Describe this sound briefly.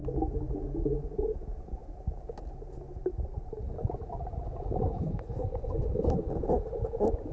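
Muffled underwater sound picked up by a camera as a snorkeler dives: a low rumble of moving water.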